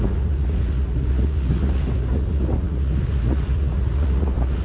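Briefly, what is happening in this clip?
Boat underway at sea: a steady low engine drone, with water rushing and splashing along the hull in repeated surges and wind buffeting the microphone.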